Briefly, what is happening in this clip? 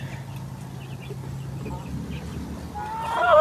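Domestic chicken calling.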